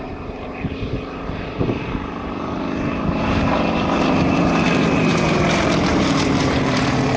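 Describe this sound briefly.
Cessna 195's nine-cylinder M-14B radial engine and MT propeller flying past.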